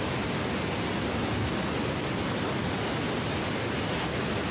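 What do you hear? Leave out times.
The Parvati River in flood after cloudbursts, a fast muddy torrent making a loud, steady rush of water.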